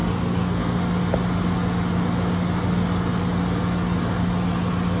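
Steady hum of a room appliance's motor and fan running, with a constant low tone under an even whoosh.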